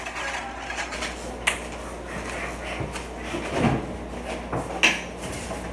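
A few clicks and knocks of things being handled in a kitchen: sharp clicks about one and a half and four and a half seconds in, and duller knocks around three and a half and five and a half seconds in.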